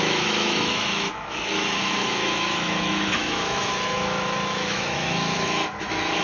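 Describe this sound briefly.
Floor machine working over wooden terrace decking, a steady rubbing hiss of abrasive on wood.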